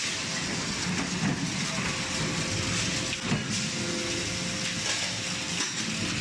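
Steady din of forging-line machinery running, with a few sharp knocks, the loudest about three and a half seconds in, and a faint steady hum joining around the middle.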